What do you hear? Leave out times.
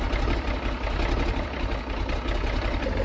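International TD9 bulldozer's diesel engine catching and running rough on its first start after about fifteen years standing abandoned, its fuel system just bled of an airlock at the injectors.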